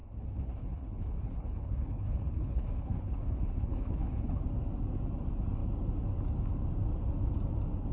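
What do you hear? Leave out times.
A community bus driving, heard from inside the cabin: a steady rumble of engine and road noise.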